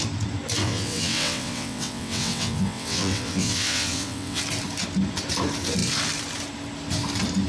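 Vertical form-fill-seal packaging machine running its bagging cycle: sharp mechanical clicks and hissing rushes come every second or two over a steady hum.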